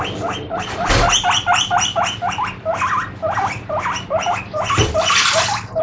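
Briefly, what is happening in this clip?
Guinea pig wheeking ('pui pui').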